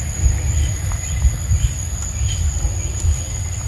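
Outdoor ambience: a steady high-pitched insect drone, a few faint bird chirps and a low rumble underneath.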